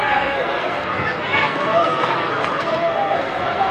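Open-air stadium ambience: distant calls from players and scattered chatter from a small crowd, with one rising shout about one and a half seconds in.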